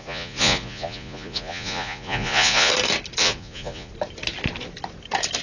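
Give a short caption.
Dog ripping wallpaper off a wall with its teeth.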